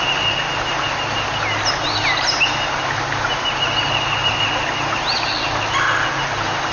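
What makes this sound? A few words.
bird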